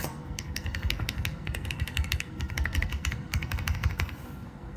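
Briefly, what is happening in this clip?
Custom Wuque Studio Mammoth 20 mechanical numpad being typed on, likely fitted with Akko CS Jelly Pink linear switches: quick runs of key presses under several fingers, in bursts.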